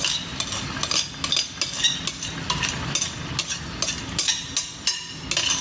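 Cooking utensil knocking and scraping against a pot as chicken pieces are turned in it: many irregular sharp clinks, several a second, some with a short ring.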